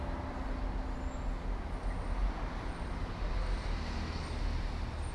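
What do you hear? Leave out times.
The last piano notes die away, leaving a steady low rumble with hiss.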